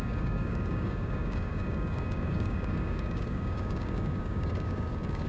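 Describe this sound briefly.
Airbus A319 jet engines at takeoff thrust heard inside the cabin over the wing: a steady, loud rumble during the takeoff roll.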